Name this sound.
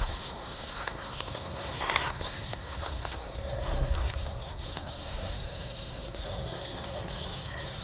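cicada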